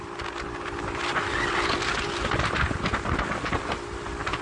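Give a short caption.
Wind buffeting a phone's microphone in long gusts aboard a moving motorboat.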